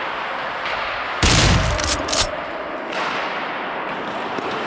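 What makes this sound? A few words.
hockey impact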